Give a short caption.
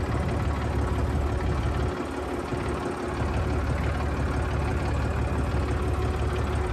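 Tractor diesel engine running steadily.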